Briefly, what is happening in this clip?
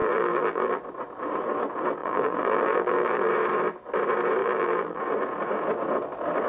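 Microwave oven transformer buzzing loudly under load, its secondary grounded through a hand-held metal rod while it drives an HHO electrolysis cell.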